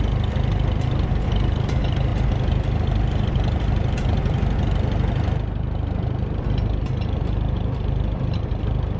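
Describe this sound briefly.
Antique Farmall tractor engine running steadily at low speed while the tractor is driven along, heard close up from the seat.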